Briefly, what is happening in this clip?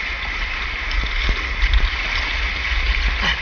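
Kayak on a river: a steady, quiet hiss of moving water with small splashes, over a low rumble.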